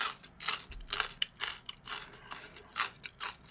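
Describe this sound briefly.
A person eating.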